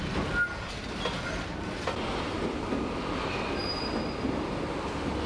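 Berlin U-Bahn subway train running at a station platform: a steady rumble with a few brief high wheel squeals.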